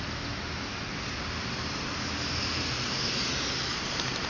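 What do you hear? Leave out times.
A dog digging in loose soil with its front paws, scraping and scattering dirt, over a steady low rumble of background noise.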